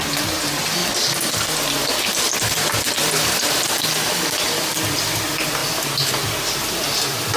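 Battered cauliflower pieces frying in hot oil in a wok: a steady sizzle with scattered small crackles and pops. The pieces are done frying and ready to come out.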